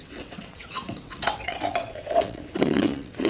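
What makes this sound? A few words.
ice crunching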